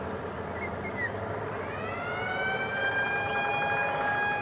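Blast warning siren winding up in pitch over about a second, then holding a steady wail. This is the warning sounded just before a rock-blasting shot is fired.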